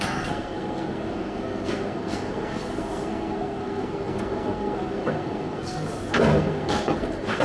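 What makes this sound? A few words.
welder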